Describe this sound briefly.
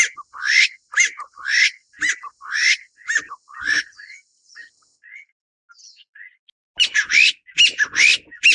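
Taiwan bamboo partridge calling.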